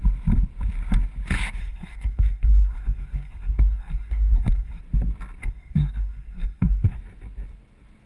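Mountain bike clattering and rattling as it rolls fast over a concrete floor, with a low rumble from the helmet camera being shaken, and a sharper clatter about one and a half seconds in. The noise falls away suddenly about seven and a half seconds in.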